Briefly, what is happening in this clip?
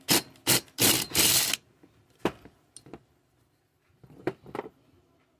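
Metal hand tools and engine parts knocking, clattering and scraping on a workbench as bolts are worked out of a chainsaw engine's cylinder: a string of sharp separate knocks.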